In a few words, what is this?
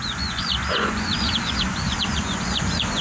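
chick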